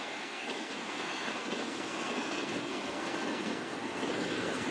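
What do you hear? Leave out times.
Intermodal freight train of double-stack container and trailer cars rolling steadily past: continuous wheel-and-rail rumble with clickety-clack over the rail joints.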